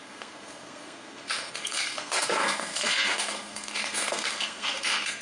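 Hand grinder twisted over a metal flour sifter: a run of quick crunching, scratchy ticks starting about a second in, with grains falling into the metal.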